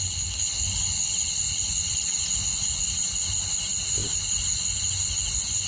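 Steady, high-pitched chorus of insects trilling in several pitches at once, over a low rumble.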